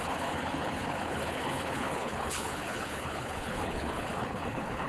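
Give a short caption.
Heavy diesel machinery running steadily.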